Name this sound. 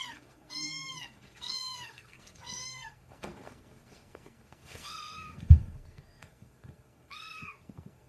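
kitten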